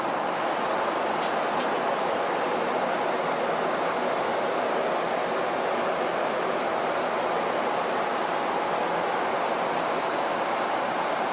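Steady rushing cabin noise inside a Boeing 777-200ER cruising at about 31,000 ft, the airflow and engine noise of the airliner in flight. A few faint clicks about a second in.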